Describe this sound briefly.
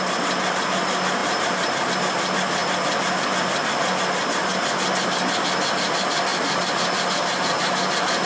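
Laser cutter/engraver running: a steady whirring hum of its fans and motors, with a fast, even pulsing as the laser head sweeps back and forth over the plastic sheet.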